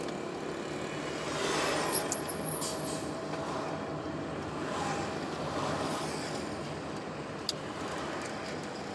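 Steady road and engine noise heard from inside a moving car, with oncoming traffic passing. There is a louder swell about one and a half seconds in as an oncoming lorry goes by.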